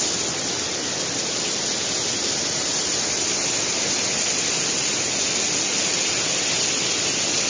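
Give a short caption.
Heavy rain pouring steadily onto dense garden foliage, a loud, even hiss.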